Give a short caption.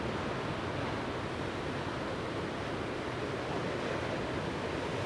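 Steady, even noise of ocean surf breaking, with no distinct single crashes.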